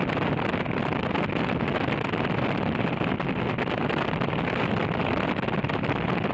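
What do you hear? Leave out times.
Steady wind and road rush from a touring motorcycle at motorway speed, crackling on the camera microphone.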